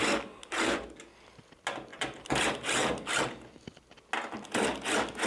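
Cordless drill-driver running in about six short bursts, each about half a second long, as it backs screws out of the tumble dryer's steel back panel.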